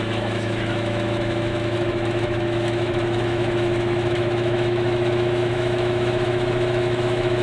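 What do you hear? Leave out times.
Goggomobil's small two-stroke twin engine running under way, heard from inside the car over tyre and road noise. The engine note rises slowly as the car gathers speed.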